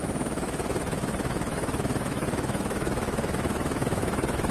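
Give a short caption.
Helicopter running steadily, given as a Black Hawk: a low rotor sound under a thin, high, steady whine.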